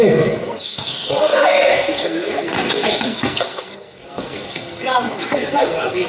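A basketball bouncing on the court floor, with a run of quick bounces about halfway through, amid voices calling out in a large covered court.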